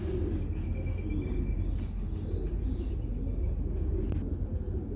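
Small birds chirping with short, repeated high calls, over low pigeon cooing from the loft. A single sharp click about four seconds in.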